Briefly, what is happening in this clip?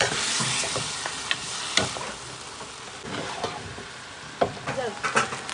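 Mutton pieces in yogurt sizzling in a hot pan while being stirred with a spoon, with the spoon scraping and knocking against the pan now and then.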